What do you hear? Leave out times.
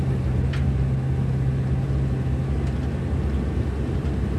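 Car cabin noise while driving slowly: a steady low engine hum and road rumble, with a few light clicks.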